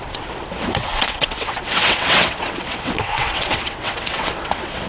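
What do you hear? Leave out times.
Rinaldi Calabria axe, its cheeks freshly filed to a flatter profile, chopping into the trunk of a small standing tree.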